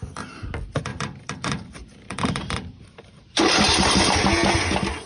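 MTD riding lawnmower's small engine cranked by its electric starter: after some light knocks and handling noise, a loud, evenly pulsing cranking sound starts suddenly about three and a half seconds in, runs for under two seconds, then stops.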